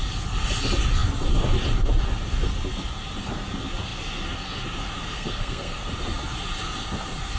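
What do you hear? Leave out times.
Heritage train running along the line, heard from its passenger carriage.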